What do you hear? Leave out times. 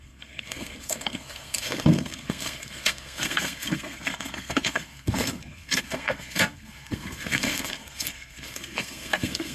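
Irregular sharp clicks and taps with light crinkling: food, utensils and wrapping being handled while a burrito is put together.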